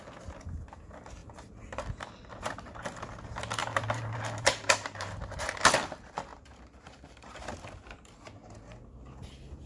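Cardboard figure box being handled and opened by hand: a run of small clicks, taps and scrapes of the cardboard flap and plastic insert, busiest around the middle, with two sharper taps about four and a half and five and a half seconds in.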